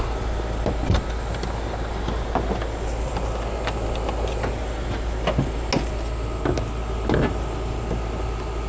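Scattered sharp clicks and knocks from a Toyota Tundra's plastic air-filter box being handled: its clips are released and the lid is lifted off the filter. The clicks come singly, a few seconds apart, over a steady background hum.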